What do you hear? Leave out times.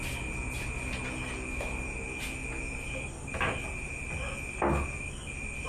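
Pool balls clacking.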